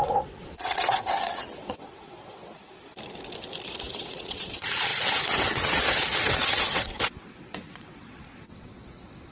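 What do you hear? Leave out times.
Utensils scraping and rubbing against a wooden bowl and a wooden cutting board during food preparation, in several separate bursts.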